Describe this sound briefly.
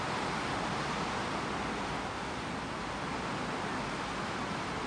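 Steady rush of wind and sea water past a passenger ship under way, an even hiss with no breaks.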